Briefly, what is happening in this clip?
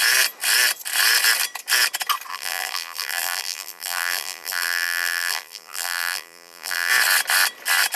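Industrial single-needle sewing machine top-stitching a folded fabric strap in many short stop-start bursts, its motor pitch rising and falling with each burst.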